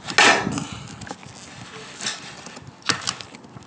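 Metal snips cutting off the plastic nozzle tip of a caulk tube to widen the opening: one loud crisp snip about half a second in, then a fainter snip and a sharp click around two and three seconds in.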